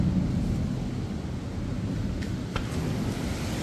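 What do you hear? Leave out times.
Heavy rain falling as a steady, dense rumble with most of its weight in the low end.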